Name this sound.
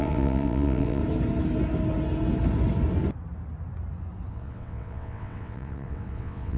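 locomotive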